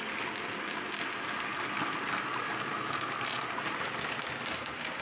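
HO-scale model train cars rolling past close by on the track: a steady rolling rumble that swells in the middle, with rapid light clicks of the wheels over the rail joints.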